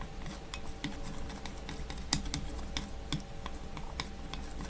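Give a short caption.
Chopsticks clicking and scraping irregularly against a small ceramic dish, stirring wasabi into soy sauce.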